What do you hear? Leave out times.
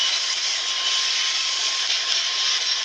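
Camera drone's propellers whirring: a steady, high hiss with a faint whine in it that neither rises nor falls.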